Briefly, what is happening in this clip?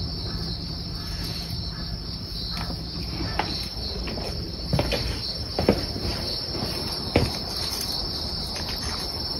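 Insects singing in a steady high-pitched trill.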